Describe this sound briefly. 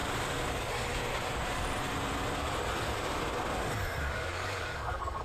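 SUV engines revving under load as the Land Rover Discovery 3 and the Dacia Duster climb a snowy slope, the revs rising and falling.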